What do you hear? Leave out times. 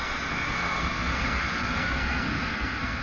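Arctic Cat Big Bore 1000XT engine accelerating.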